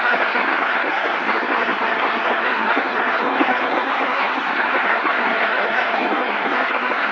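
Steady engine and wind drone in the cockpit of a Zenith CH750 Cruzer light aircraft in level cruise, an even hiss with little bass that holds at one level throughout.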